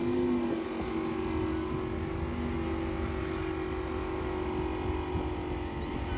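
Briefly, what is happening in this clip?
Towing speedboat's engine running at a steady high speed, with rushing water and wind noise.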